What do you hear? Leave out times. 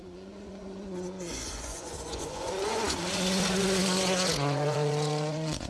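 Ford Fiesta Rally2 rally car driven flat out past on a loose gravel stage. The engine note steps with quick gear changes, with gravel and stones spraying from the tyres.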